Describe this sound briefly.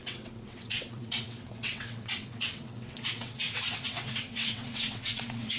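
Two-and-a-half-week-old whippet puppies playing.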